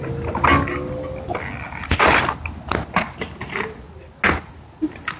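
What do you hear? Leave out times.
Cardboard and plastic packaging being torn, crinkled and cut open by hand, in a string of sharp rips and rustles.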